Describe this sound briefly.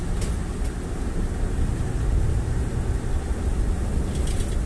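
A car driving along, with the steady low rumble of road and engine noise.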